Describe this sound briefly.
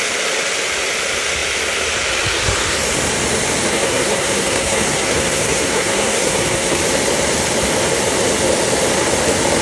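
Garden hose spray nozzle shooting a jet of water onto wood mulch.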